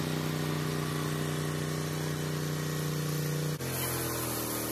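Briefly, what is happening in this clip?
Engine of a Range Road 5032 portable bandsaw sawmill running steadily.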